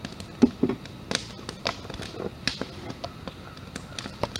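Irregular light taps and clicks, about a dozen scattered over a few seconds, as objects are handled.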